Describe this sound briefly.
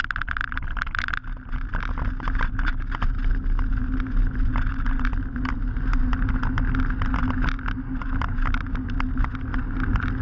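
Mountain bike rolling downhill over a rough gravel track: a steady rumble of tyres and vibration, with many small rattles and knocks from the bike.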